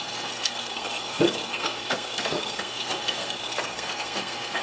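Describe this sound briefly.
Miele W3033 front-loading washing machine filling, water spraying steadily into the turning drum, with irregular splashes and knocks as the wet laundry shifts.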